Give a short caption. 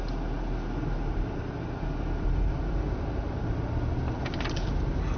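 Car driving in town, heard from inside the cabin.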